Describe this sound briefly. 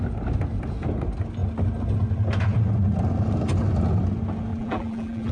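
Mack Granite Heil rear-loader garbage truck running at the curb while its rear tippers lift and dump recycling carts, with repeated knocks and bangs of the carts against the hopper.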